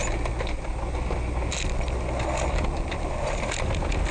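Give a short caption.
Smart ForTwo 600's small three-cylinder petrol engine heard from inside the car under hard acceleration, its pitch climbing several times as it revs up through the gears, over loud road and wind noise.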